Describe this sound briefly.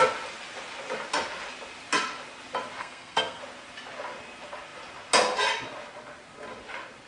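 Spatula clacking and scraping against a skillet as bread cubes are stirred and turned.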